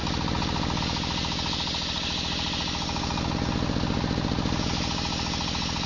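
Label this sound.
circular saw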